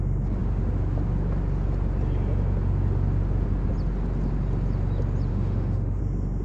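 Sightseeing boat's engine running steadily, a constant low drone, mixed with the rush of water and air past the boat.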